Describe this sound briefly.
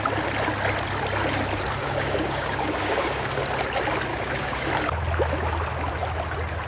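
Shallow river riffle.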